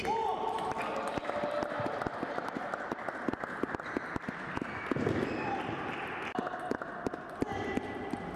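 Table tennis balls clicking irregularly off bats and tables, many from several tables in play at once, in a reverberant hall, with voices calling in the background.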